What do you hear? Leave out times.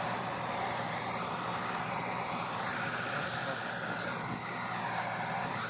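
Snow-plough tractor's diesel engine running steadily, over a continuous rushing noise.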